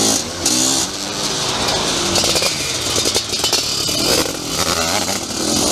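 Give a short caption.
Motocross sidecar outfit's engine heard on board at race pace, revving up and falling off over and over, with brief dips as the throttle is shut.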